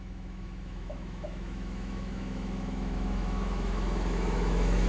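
A motor vehicle's engine running with a low, steady hum, growing steadily louder.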